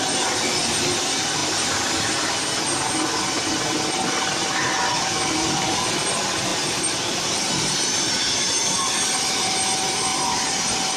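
Landed helicopter running on the ground: a steady turbine whine over an even rushing noise, with no change in level.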